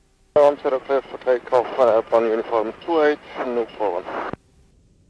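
A voice over an aviation radio, switching on abruptly about half a second in and cutting off with a click near the end, with only a faint low background after it.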